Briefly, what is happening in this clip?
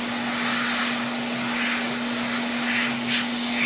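Hot air rework station blowing.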